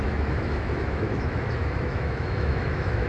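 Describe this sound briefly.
SCT class diesel-electric locomotive running light engine (no train behind it), its diesel engine giving a steady low hum that slowly fades as it moves away.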